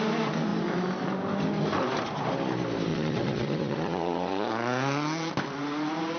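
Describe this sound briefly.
Turbocharged World Rally Car engines revving hard, the pitch climbing and dropping over and over as the cars shift gear and lift off through the tyre chicanes.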